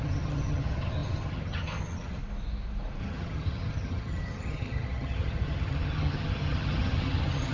all the mornings of the ... - jun 4 2013 tuesday 06:59